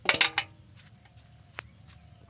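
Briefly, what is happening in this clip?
Crickets chirring steadily in a high, even band. Over it, scattered sharp clicks and knocks.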